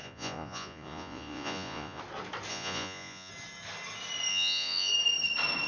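Elevator doors sliding open with a rumble and clatter. About four seconds in, a high squeal slides up and then holds.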